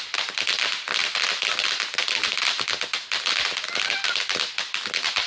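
Consumer firework crackling: a dense, unbroken run of rapid small pops and snaps.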